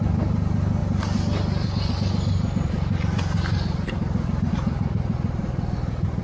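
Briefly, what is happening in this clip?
Small motorcycle engine running steadily under way.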